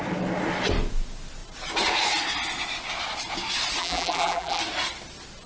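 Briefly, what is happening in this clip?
Hands handling the cardboard box of a gaming mouse.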